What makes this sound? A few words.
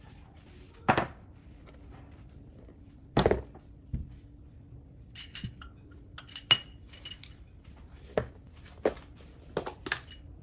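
dishes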